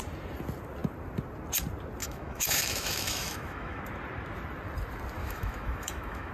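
Ferro rod struck with a steel scraper over wood shavings: a few short scratches, then one long rasping strike about two and a half seconds in, throwing the sparks that light the shavings.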